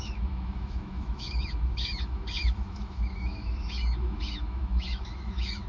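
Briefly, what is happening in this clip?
Peregrine falcon chicks begging while an adult feeds them: many short, high-pitched calls in quick runs. A steady low rumble lies underneath.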